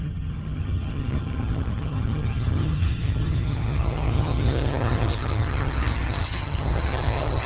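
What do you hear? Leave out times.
Boeing 727 tri-jet on landing approach, its JT8D turbofan engines running with a deep rumble.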